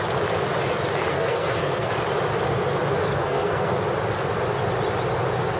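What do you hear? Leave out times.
Steady, even buzzing drone with no distinct events.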